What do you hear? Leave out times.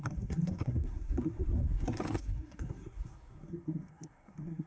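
Person moving quickly on foot over dry leaf litter and grass: footsteps, rustling and gear knocking, with heavy handling noise on the camera.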